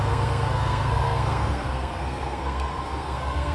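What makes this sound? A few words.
diesel train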